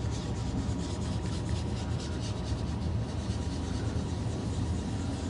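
Sponge dauber dabbing and rubbing ink onto cardstock through a paper template: faint, quick, repeated scratchy strokes, as the ink is blended to shade a die-cut balloon shape.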